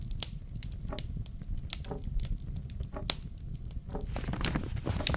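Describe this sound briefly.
Wood fire crackling in a fireplace: irregular pops and snaps.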